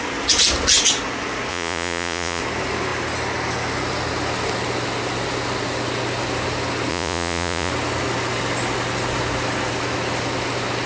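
Steady low mechanical hum with a faint hiss throughout, and two short sharp sounds close together about half a second in.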